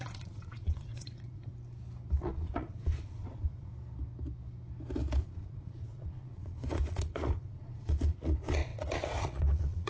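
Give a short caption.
A kitchen knife cutting through a green bell pepper and tapping on a wooden cutting board.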